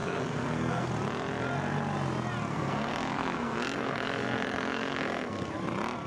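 Several solid-rear-axle ATV engines revving hard as the quads plow through a deep mud pit. Their pitch swings up and down over and over as the throttles are worked and the wheels bog and spin.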